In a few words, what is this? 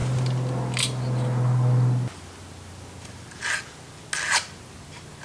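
router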